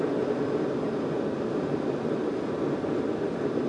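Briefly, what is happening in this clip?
Propane forge burner running with a steady rushing noise of flame in the firebox, fed at about 2 psi while its air-fuel mixture is tuned toward an even burn.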